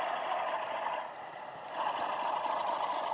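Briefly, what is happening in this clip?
Sound-fitted Bachmann Class 47 model: its ESU LokSound decoder playing a Class 47 diesel engine sound through a cut-down EM1 speaker.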